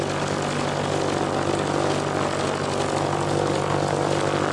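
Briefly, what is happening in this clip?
Piper Turbo Saratoga's turbocharged six-cylinder piston engine and propeller running with a steady drone that holds one pitch.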